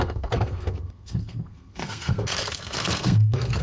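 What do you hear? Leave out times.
Groceries being handled and stowed in a refrigerator: cans knocking against each other and the drawer, plastic packaging rustling and crinkling, items set down on the shelves with irregular knocks and clatters.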